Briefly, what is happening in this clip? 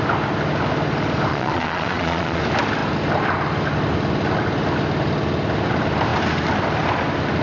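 Heavy diesel machinery running steadily while a Komatsu PC490 long-front demolition excavator breaks into a building.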